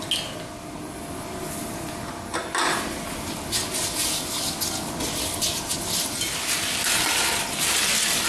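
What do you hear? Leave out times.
Cut napa cabbage leaves being tossed with chili seasoning by a gloved hand in a glass mixing bowl.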